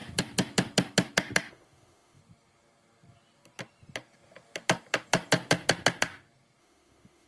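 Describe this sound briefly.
Claw hammer driving nails into pine boards.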